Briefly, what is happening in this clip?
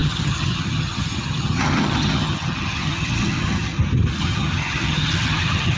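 SANY SY215C-9 excavator's Mitsubishi diesel engine running steadily while it digs, heard from a distance.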